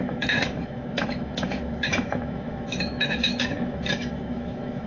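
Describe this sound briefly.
Lynx point Siamese cat eating wet pâté cat food from a spoon and a ceramic dish: irregular sharp clicks and clinks of mouth, spoon and dish. They come in two busy spells.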